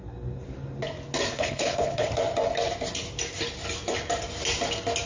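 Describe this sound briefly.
Knife chopping vegetables on a cutting board in scattered single strokes.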